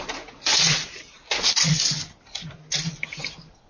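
Typing on a computer keyboard in three short bursts of key clicks, picked up by a headset microphone on a video call.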